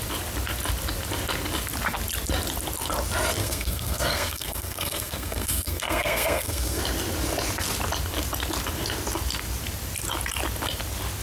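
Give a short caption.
Close-miked mouth sounds of a person eating spicy fried eggplant with sambal by hand: chewing and biting, with many small irregular clicks and crunches.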